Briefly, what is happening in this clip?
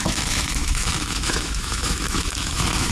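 Open wood fire crackling, with scattered sharp pops, as pork on bamboo skewers roasts over the flames.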